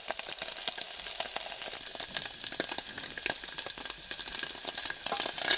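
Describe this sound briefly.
Food sizzling as it fries in a small saucepan, stirred with a wooden spatula that scrapes and clicks against the pan.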